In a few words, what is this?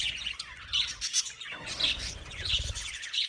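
budgerigar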